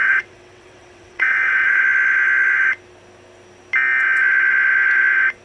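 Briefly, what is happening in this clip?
Emergency Alert System test tones played through a laptop's built-in speakers. Four buzzy data bursts of the SAME header come first.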